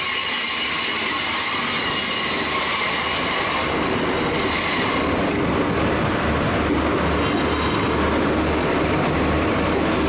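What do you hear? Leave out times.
A Northern Ireland Railways CAF 3000 class diesel multiple unit running into the platform and slowing to a stop.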